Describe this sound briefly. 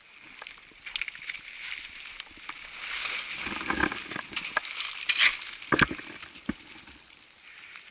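Crunching and scraping of snow with rustling of clothing and climbing gear as a climber moves through deep snow, in irregular bunches of louder crunches separated by quieter stretches.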